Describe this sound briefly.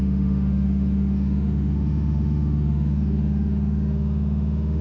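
Single-engine floatplane's piston engine and propeller, heard from inside the cabin.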